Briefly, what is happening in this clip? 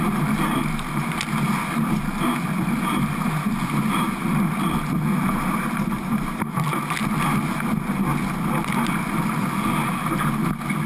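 Water rushing past the hull of a Fireball sailing dinghy planing through chop, mixed with wind on the microphone: a continuous rush that surges and dips as the boat hits the waves, with spray splashing over the deck.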